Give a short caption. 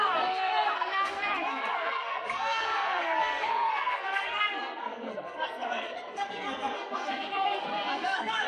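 Boxing crowd in a large hall, many voices chattering and shouting over one another.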